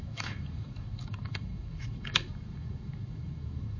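Paper sticker handled and pressed onto a sticker album page: a few light crackles and clicks, the sharpest about two and a half seconds in.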